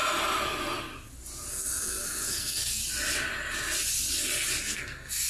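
Gold Monkey straight razor scraping through lather and stubble on the scalp: a run of faint, short rasping strokes.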